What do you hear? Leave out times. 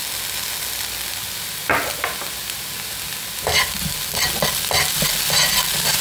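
Corn kernels frying in a nonstick pan with a steady sizzle, stirred and pushed about by a wooden spatula that makes frequent clicks and scrapes.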